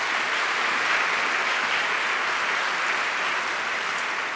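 Audience applauding steadily in a round of welcome for a speaker taking the stage; the clapping begins to ease near the end.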